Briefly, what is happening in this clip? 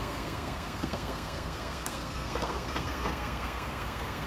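Isuzu Forward truck's 6HK1 inline-six diesel engine running steadily as the truck moves off slowly across gravel, passing close by.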